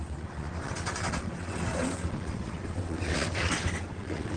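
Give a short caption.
Freight train of tank cars and boxcars rolling past.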